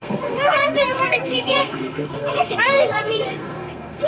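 Children's voices calling out and talking among the spectators, after a brief gap just after the start where the recording cuts.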